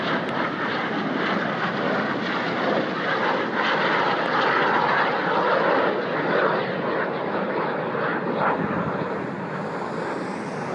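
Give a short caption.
CT-114 Tutor jets, each with a single J85 turbojet, flying past: a loud, continuous jet rush with a slow sweeping, phasing quality as they pass.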